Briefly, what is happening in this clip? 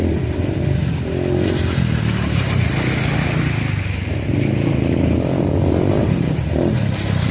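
Dirt-bike engines revving unevenly as trail motorcycles ride up a shallow, rocky river bed, with water splashing and hissing under the wheels.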